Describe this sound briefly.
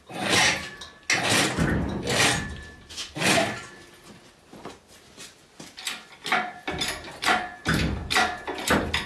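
Metal clanks and knocks from an engine hoist and its lifting chain as a Land Rover 2.25 diesel engine is raised out of its bay.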